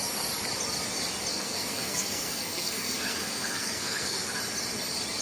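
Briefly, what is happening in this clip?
Tropical rainforest insect chorus: a dense, steady, high pulsing trill over a background hiss.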